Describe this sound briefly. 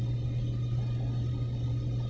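Steady low hum with a faint background hiss, the room tone of the recording while no one speaks.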